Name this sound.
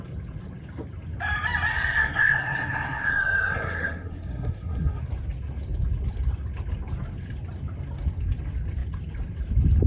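rooster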